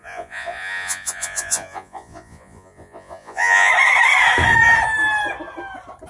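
A gamecock crowing once, a long call starting about three and a half seconds in and falling slightly in pitch at the end, with a few soft clucks before it.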